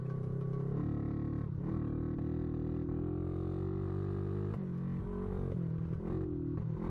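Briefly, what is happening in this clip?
1974 Honda CB360's parallel-twin engine running as the bike is ridden over rough ground, its pitch rising and falling with the throttle. Without its airbox and air filters the carburetors don't work right, so it won't rev out.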